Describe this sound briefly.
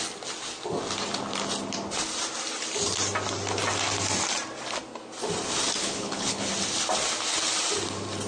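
Handling of an aluminium foil takeaway tray and a plastic carrier bag: crinkling foil, rustling plastic and scattered small clicks and taps.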